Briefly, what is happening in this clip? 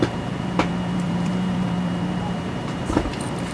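Several small, sharp clicks of a watchmaker's screwdriver working the screw that holds the date and day fingers on a Seiko 6138 chronograph movement, over a steady low hum.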